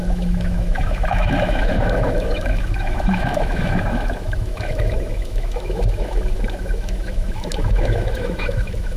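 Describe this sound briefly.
Underwater ambience heard through a camera's waterproof housing.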